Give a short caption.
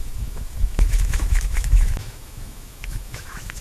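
Small screws being driven by hand with a hex driver to bolt a plastic battery tray onto the frame of an Axial SCX24 micro RC crawler: scattered light clicks and scrapes of the parts and tool being handled.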